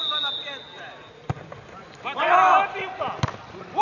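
A referee's whistle blown once, one steady high note about a second long, followed by players' shouts and sharp thuds of a football being kicked, the loudest one near the end.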